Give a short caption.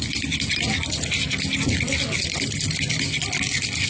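Metal spoon stirring and scraping a paste mixture against a glass bowl, a dense run of rapid small clicks and scrapes over a low steady hum.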